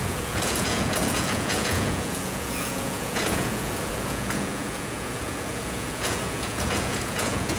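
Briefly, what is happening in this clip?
Kobelco hydraulic crawler excavator's diesel engine running steadily as it digs, with irregular sharp knocks and clatter from the steel bucket striking rocks and sand.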